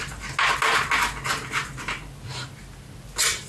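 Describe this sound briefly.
Small screwdriver clicking and scraping against screws and a red aluminium router enclosure as a circuit board is screwed in, with scattered taps and knocks of the case being handled.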